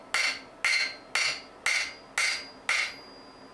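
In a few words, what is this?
hammer on anvil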